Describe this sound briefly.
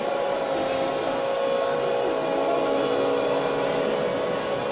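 Multirotor drone built as a flying bathtub, hovering and flying; its propellers give a steady whirring hum that wavers slightly in pitch as it manoeuvres.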